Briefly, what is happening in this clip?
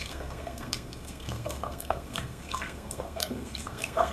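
Baby macaque eating a mango while sitting in a tub of water: faint, irregular wet smacks and clicks from its mouth and the fruit, with small splashes and drips from the water.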